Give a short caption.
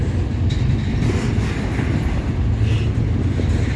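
Double-stack intermodal freight train rolling past at close range: a steady low rumble of steel wheels on rail and well cars.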